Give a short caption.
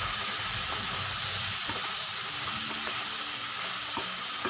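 Vegetables and soaked soya chunks frying in hot mustard oil in a kadhai, a steady sizzle, while a spatula stirs them.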